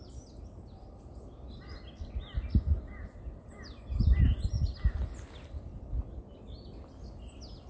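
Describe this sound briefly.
Small songbirds chirping and twittering on and off, over a steady low outdoor rumble. A few short low rumbling bursts come through.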